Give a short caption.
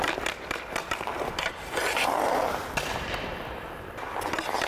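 Hockey skate blades carving and scraping across rink ice in repeated swishes, with sharp clicks of the stick blade on the puck.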